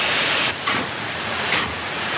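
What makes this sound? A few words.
ship's mortar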